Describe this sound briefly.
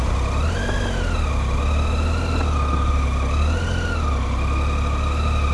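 Triumph Tiger 800's three-cylinder engine running at low speed, its revs swelling up and down in short rises as the bike is ridden slowly and maneuvered.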